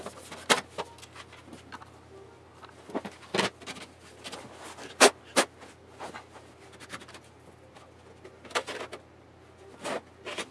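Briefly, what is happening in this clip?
Irregular clicks, taps and knocks from handling a DVD drive and the sheet-metal parts of a desktop PC case.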